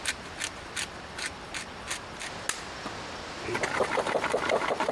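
A series of about eight light, sharp ticks at roughly three a second, then diced potato cubes rattling in a small metal camping pot shaken by hand, a fast run of clatters that is the loudest part.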